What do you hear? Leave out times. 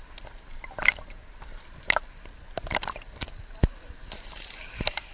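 Sea water sloshing and gurgling around a camera at the surface as it dips in and out of the water, with scattered sharp clicks and knocks and a couple of brief splashes.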